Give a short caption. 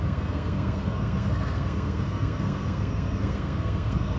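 Steady low rumbling background noise, with a few faint clinks of a metal spoon against a china bowl.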